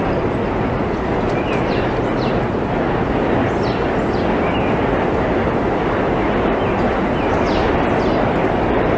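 Steady rushing noise like moving water, with several short, high, falling chirps scattered through it.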